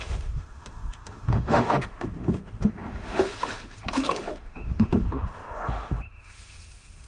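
Irregular knocks and clatter of gear being handled on the deck of a small fishing boat, lasting about six seconds before it goes quieter.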